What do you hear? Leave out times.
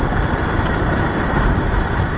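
A motorcycle riding along an open road: steady wind rush on the microphone with the bike's engine running underneath.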